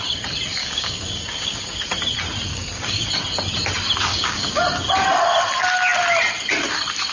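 A rooster crowing faintly, one stepped call of under two seconds starting about four and a half seconds in, over a steady chirring of crickets.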